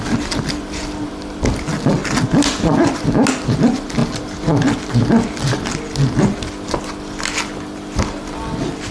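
A spoon stirring thick, sticky slime in a bowl: wet squelches and smacks mixed with sharp clicks of the spoon against the bowl, busiest in the first half and thinning out later. The mix is stiffening as saline activator is worked in.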